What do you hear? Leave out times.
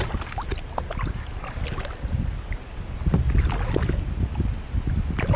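Kayak being paddled on calm water: irregular paddle splashes and drips over a low, continuous rumble of wind on the deck-mounted camera's microphone.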